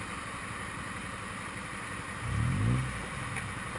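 Motorcycle engine idling, with one brief throttle rev about two and a half seconds in that rises in pitch and then falls back.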